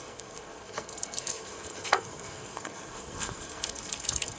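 Steady rain pattering, with scattered sharp ticks and taps.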